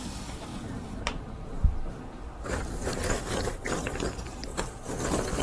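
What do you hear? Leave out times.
Cardboard jigsaw puzzle pieces clicking and rustling as a hand rummages through a box of loose pieces.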